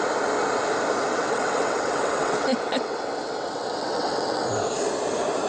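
Handheld gas torch burning steadily with a continuous roar, its flame held against the cut face of a halved onion to char it. Two short clicks sound close together a little before the middle.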